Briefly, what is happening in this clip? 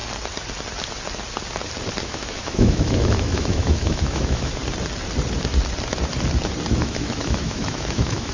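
Steady rain falling.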